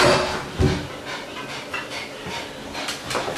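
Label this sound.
dog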